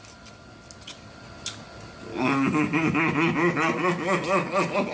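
A man chewing a mouthful with a few faint mouth clicks. Then, about two seconds in, he hums a rhythmic 'mm-mm-mm' of enjoyment through closed lips, pulsing about four times a second.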